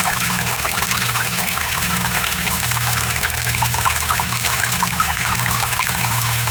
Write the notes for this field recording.
A few kilometers after the spring, after being a stream, now the Seine is a very small river, flowing gaily in the pastures.